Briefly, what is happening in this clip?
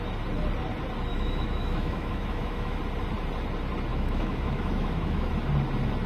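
Diesel engine of a Zoomlion QAY200 mobile crane running steadily with a low hum as the crane creeps up onto a low loader trailer deck.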